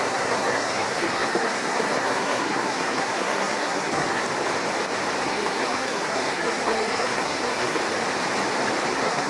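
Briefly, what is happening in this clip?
Rain-swollen mountain river in flood, its water rushing loudly and steadily.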